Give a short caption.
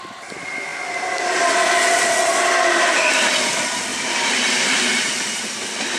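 ČD class 471 double-deck electric multiple unit passing close at speed: a whine of several tones slides down in pitch as it goes by, over rumbling rail noise.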